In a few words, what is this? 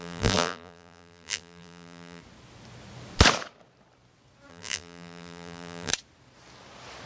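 revolver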